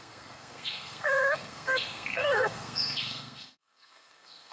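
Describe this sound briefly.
Animal calls: high-pitched chirps in short repeated bursts.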